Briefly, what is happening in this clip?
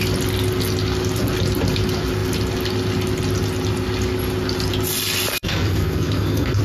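Hot oil in an iron kadai sizzling and bubbling steadily as batter deep-fries, with fine crackling and a faint steady hum underneath.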